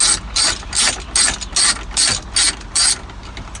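Hand ratchet with an extension and 7 mm socket clicking in quick, even strokes, about three to four clicks a second, as it turns a gauge-cluster mounting bolt.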